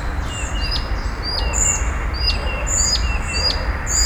path of seasons, forest, piramida - hightone bird